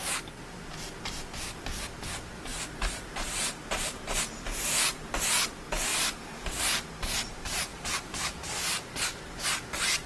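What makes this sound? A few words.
paintbrush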